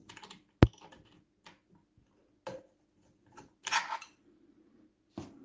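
Small metal sewing-machine parts being handled at the needle plate: scattered light clicks and taps, with one sharp click about half a second in and a brief scraping rattle around three and a half seconds in.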